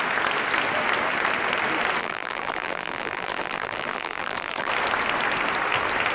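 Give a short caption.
Audience applauding steadily: a dense mass of hand claps.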